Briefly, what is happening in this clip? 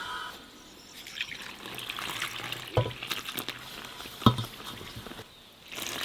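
Hands working wet, fresh cheese curds in an enamel basin, giving wet squishing and liquid sounds with a few knocks against the basin.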